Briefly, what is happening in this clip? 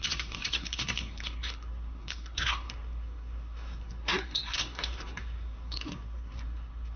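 Ratchet tie-down strap being cranked by hand, its pawl clicking rapidly over the teeth as the strap is tensioned to pull a skid steer's hydraulic lift cylinder apart.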